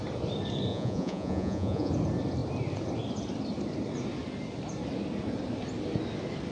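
Outdoor ambience: a low, uneven rumble of wind on the microphone, with faint, scattered bird chirps.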